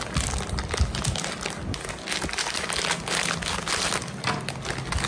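Plastic wrapping and paper packing crinkling and rustling as they are handled, with irregular crackles and a few soft low bumps.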